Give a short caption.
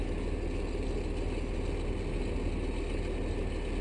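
Farm tractor engine running steadily with a low rumble.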